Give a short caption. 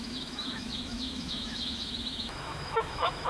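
Hen-turkey yelping.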